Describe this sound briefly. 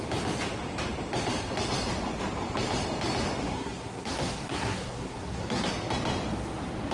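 Container freight wagons running through a station at speed, their wheels clattering over the rail joints in a steady clickety-clack rhythm.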